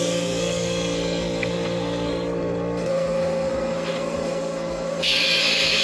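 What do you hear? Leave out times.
150 psi onboard air compressor of an airbag suspension kit running with a steady droning hum, pumping up the rear airbags to raise the vehicle.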